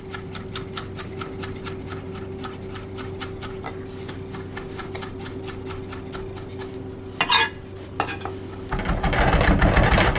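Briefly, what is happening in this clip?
Global stainless chef's knife rapidly chopping fresh basil on an end-grain wooden butcher block.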